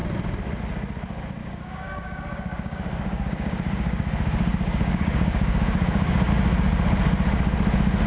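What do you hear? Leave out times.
Go-kart engine running hard, heard close up from onboard, with other karts running nearby.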